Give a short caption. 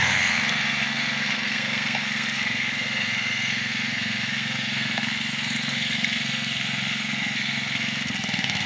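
Riding lawn mower's engine running steadily while it cuts grass.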